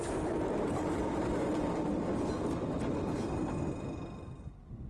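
Diesel locomotive passing close at low speed, its engine and wheels rumbling over the rails, with a few steady high tones over the rumble; the sound fades as it moves away after about four seconds. A train horn cuts in right at the end.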